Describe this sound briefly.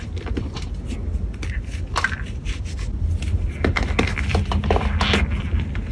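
Hands crushing and crumbling a block of dyed gym chalk into powder.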